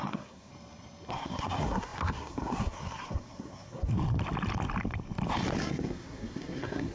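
Water sloshing and splashing around a camera in a waterproof housing at the surface, with irregular knocks and rumble, heavier in the second half.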